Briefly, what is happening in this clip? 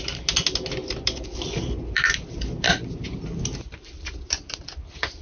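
Socket ratchet clicking in quick runs as bolts are backed out, with scattered single clicks and clinks of metal tools and parts being handled.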